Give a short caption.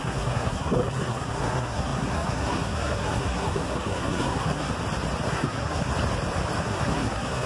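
Water rushing and splashing down a shallow rocky cascade over flat rock slabs, a steady, unbroken rush.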